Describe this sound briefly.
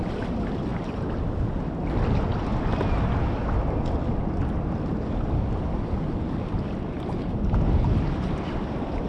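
Wind buffeting the microphone over choppy sea, with small waves lapping and slapping against a kayak hull in an uneven, continuous rush.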